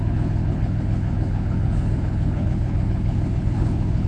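Engine of a miniature railway locomotive dressed as Thomas the Tank Engine idling steadily, a low, even rumble.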